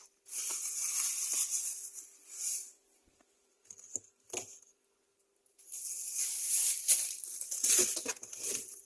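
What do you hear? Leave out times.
Plastic bags crinkling and rustling in irregular bursts as wrapped groceries are handled and packed into a refrigerator, with short pauses between.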